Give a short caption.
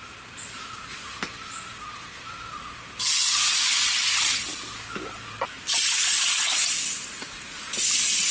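Water swishing and splashing in a stainless-steel bowl as mung beans are washed and rubbed by hand. It comes in several bursts.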